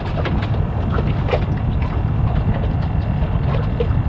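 Small waves lapping against a boat hull in irregular light taps and slaps, a few a second, over a steady low wind rumble on the microphone.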